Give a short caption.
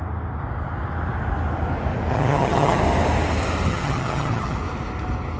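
A vehicle going by.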